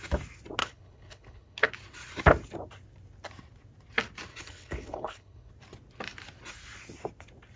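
Glossy paper booklet pages being turned and handled: faint rustling with a few sharper paper flicks at irregular intervals.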